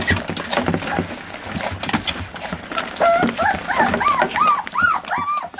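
Newborn puppies feeding, with wet suckling clicks, then from about three seconds in a run of short high squeaking whimpers, about three a second, that cuts off suddenly near the end.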